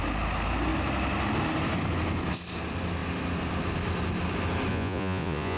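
Heavy diesel engines of a wheel loader and a Ural tanker truck running steadily under load as the loader tows the truck out of soft sand. A brief hiss of air comes about two seconds in.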